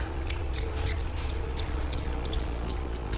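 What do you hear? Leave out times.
Close-miked eating by hand: quick wet, squelching clicks of rice and dal being mashed together on steel plates, with chewing and lip smacks. Under it runs a steady low hum.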